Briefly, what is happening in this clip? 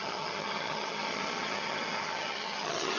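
Steady hissing of water refilling a Sloan Flushmate pressure-assist vessel in a toilet tank.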